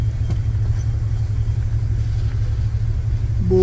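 Minivan engine idling, heard inside the cabin as a steady low rumble while the van sits stopped.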